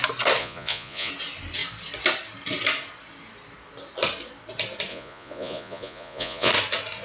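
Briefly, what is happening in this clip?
Metal wire puzzles clinking and clattering as they are handled, in irregular bunches of sharp clicks with a short metallic ring.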